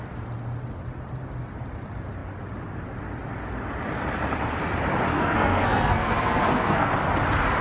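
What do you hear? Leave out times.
Street traffic.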